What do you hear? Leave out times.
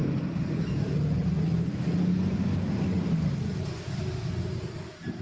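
Diesel engine of a Mercedes-Benz 1570 city bus heard from inside the passenger cabin, pulling with its pitch rising and falling.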